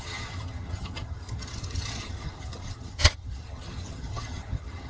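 Ratchet wrench with a 6 mm Allen bit working the stub axle retaining bolt out of the gearbox, the bolt not tight. Metal scraping and light ratchet clicks, with one sharp click about three seconds in.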